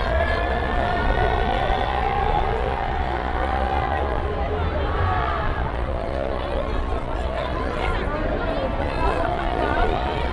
Luis Moya, Centro Histórico de la Cdad. de México, Centro, Cuauhtémoc, Ciudad de México, CDMX, Mexiko - Boys Scouts Parade
Working on our (O+A) installation "Resonating Mexico City we encountered a Boy Scouts Parade next to our venue at Laboratorio Arte Alameda